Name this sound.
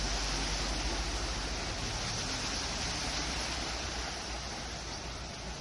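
car splash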